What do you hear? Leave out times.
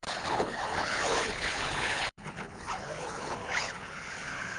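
Radio-controlled cars running on a dirt track, their motors whining up and down in pitch as they accelerate and slow.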